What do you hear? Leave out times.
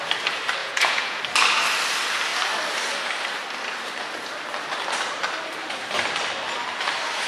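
Ice hockey game sounds in a rink: indistinct voices of players and spectators with many short sharp clacks and knocks of sticks, puck and skates on the ice.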